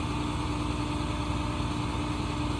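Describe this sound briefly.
Flatbed tow truck's engine idling steadily, an even hum that does not change.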